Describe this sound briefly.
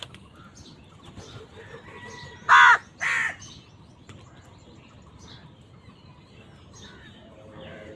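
House crows cawing while feeding: a few short caws.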